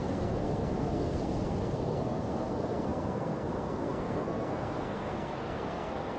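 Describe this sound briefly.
Small waves breaking and washing up a flat sandy beach.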